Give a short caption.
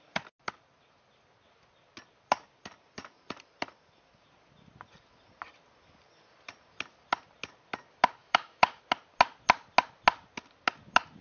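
A knife chopping raw frog meat on a wooden chopping block.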